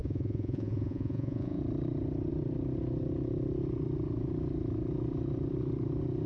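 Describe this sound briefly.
Small off-road quad engine running under load while riding.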